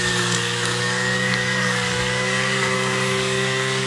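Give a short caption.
A small engine running, like a chainsaw or power tool.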